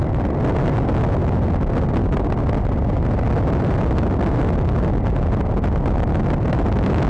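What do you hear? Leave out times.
In-flight noise of a QuikGT450 flexwing microlight: heavy wind rush on the microphone over the steady drone of its engine.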